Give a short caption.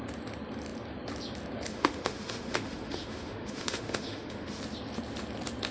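Plastic parcel wrapping crinkling and rustling as it is cut open with scissors, with scattered sharp snips and crackles over a steady hiss.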